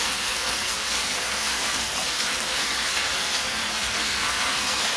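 Thin strips of raw potato frying in a large frying pan, a steady, even sizzle.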